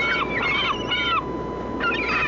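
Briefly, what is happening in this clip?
Several gulls calling, their high, falling cries overlapping in runs with short gaps, over a steady rushing noise and a constant faint high tone.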